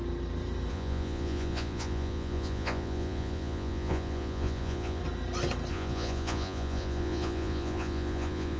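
A steady machine hum with a held mid-pitched tone, broken by a few scattered light clicks and taps.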